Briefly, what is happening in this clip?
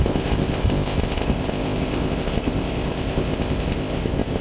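UH-60 Black Hawk helicopter heard from on board.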